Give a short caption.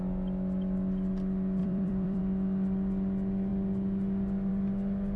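Honda Brio's four-cylinder engine held at high revs under a hard throttle pull through an aftermarket Ironcrafts Pro Circuit exhaust. It gives a loud, steady drone whose pitch creeps up slowly.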